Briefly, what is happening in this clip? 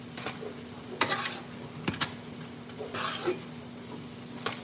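Pancakes sizzling in nonstick skillets.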